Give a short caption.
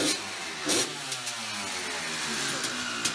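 Freshly rebuilt Suzuki RM two-stroke dirt bike engine starting for the first time.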